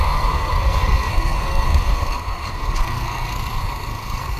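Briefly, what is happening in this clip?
Motorcycle engine running steadily while being ridden, with a strong low rumble.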